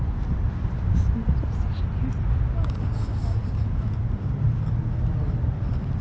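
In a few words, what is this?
voices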